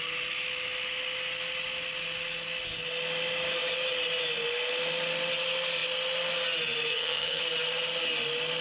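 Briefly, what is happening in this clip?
Angle grinder with a cutoff disc starting up and cutting into a rusted screw.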